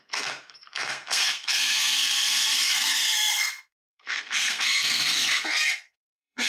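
Cordless drill-driver backing out the screws that hold a telescope's primary mirror cell: two brief blips of the motor, then three longer runs of one to two seconds each, with pauses between screws.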